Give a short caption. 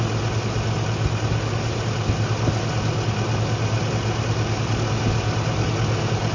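Isuzu truck's engine idling steadily, heard from beneath the vehicle.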